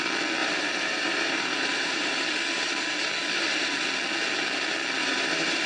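Steady static hiss from the speaker of a 1950s Zenith C845 tube radio, tuned between stations, with no station coming in.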